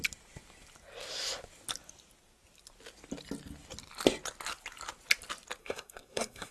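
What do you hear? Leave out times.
Close-miked eating sounds.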